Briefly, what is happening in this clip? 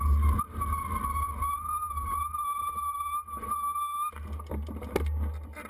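Wind buffeting the microphone of a bicycle's handlebar camera on a fast road descent, with a steady high whine or squeal that wavers slightly.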